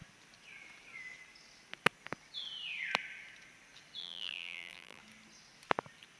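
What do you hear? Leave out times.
Infant macaque calling.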